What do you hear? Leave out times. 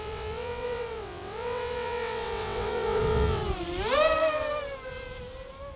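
HobbyKing FPV250 racing quadcopter's electric motors and propellers whining, the pitch wavering up and down with the throttle.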